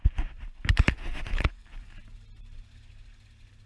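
A run of sharp knocks and bumps as the camera is handled and moved, stopping abruptly just under two seconds in. After that, a boat engine hums steadily and low.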